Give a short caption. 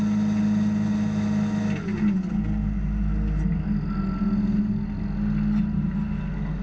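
Cat 330 hydraulic excavator's diesel engine running under hydraulic load as the bucket curls and the boom lifts, its note rising and falling as the load changes.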